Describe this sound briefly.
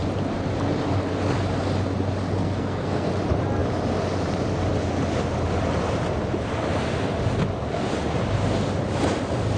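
Large powerboats running past at speed: a steady low engine drone mixed with the rush of their wakes and waves, with wind on the microphone.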